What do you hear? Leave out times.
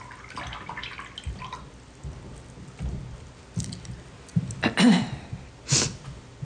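Scattered small handling noises of watercolour work: a few brief brush swishes and dabs.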